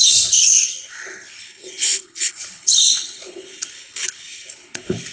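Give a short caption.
Male zebra finch giving loud, harsh, nasal calls.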